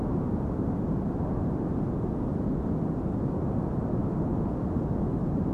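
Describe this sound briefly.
Steady rushing cabin noise of a jet airliner in flight, a deep even roar of engines and airflow heard from inside the cabin.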